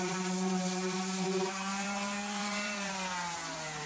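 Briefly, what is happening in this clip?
Random orbital sander running steadily against the hardened filler over a fiberglass wing patch, a constant motor whine with gritty sanding hiss.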